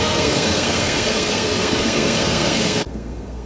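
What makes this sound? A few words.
workshop noise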